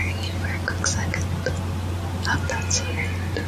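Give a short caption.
Soft, quiet whispering close to the microphone, broken by several sharp clicks.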